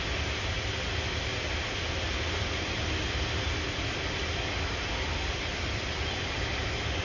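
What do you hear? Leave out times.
Okuma MA-600H-II horizontal machining center running: a steady mechanical whir and rush of noise over a low rumble, with a few brief bumps.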